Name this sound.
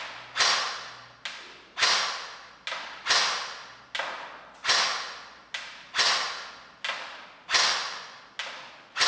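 airsoft rifle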